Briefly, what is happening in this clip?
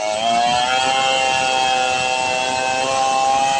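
Large two-stroke chainsaw at full throttle, ripping lengthwise along a log.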